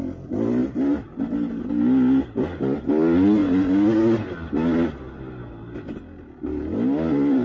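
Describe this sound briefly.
Dirt bike engine being ridden hard on a trail, its pitch repeatedly rising and falling as the throttle is opened and shut, with several short breaks where it drops away.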